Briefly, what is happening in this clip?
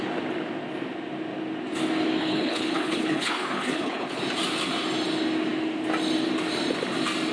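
Kitchen utensils clinking and scraping against a steel bowl and plate over a steady ventilation hum.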